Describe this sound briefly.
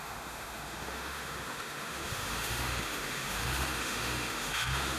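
Dodge Neon's four-cylinder engine running and revving in surges under load as the car pushes heavy wet snow with a plow blade, heard from a distance. A few sharp knocks stand out.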